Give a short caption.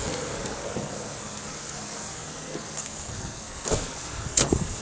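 Steady outdoor rumble and wind noise on a moving camera's microphone beside a patrol car, with a faint thin high whine throughout.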